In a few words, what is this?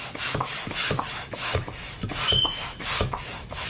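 balloon pump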